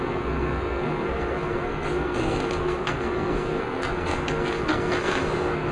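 Steady room hum with a few light clicks and knocks as a stretched canvas is handled and set on a wooden easel, the sharpest knock about four and a half seconds in.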